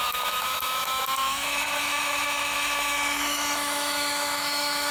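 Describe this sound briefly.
Olympus Trip AF 50's built-in film-transport motor whirring through a long motorized film rewind.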